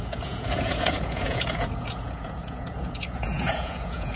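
Steady low hum inside a car cabin, with scattered faint rustles and small clicks of a paper napkin being handled and chicken wings being eaten.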